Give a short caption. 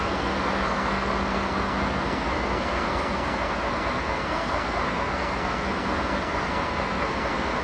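DD16 diesel-hydraulic locomotive running light at walking pace, its diesel engine running steadily with wheel noise on the rails.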